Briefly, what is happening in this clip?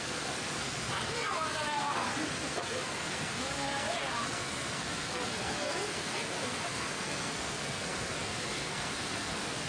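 Steady rushing of river water, an even hiss throughout.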